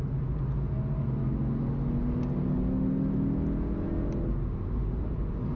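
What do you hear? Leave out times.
VW Golf 7.5 GTI TCR's turbocharged four-cylinder engine heard from inside the cabin, pulling hard with the revs climbing again and again through upshifts. The revs hold steady about half-way through.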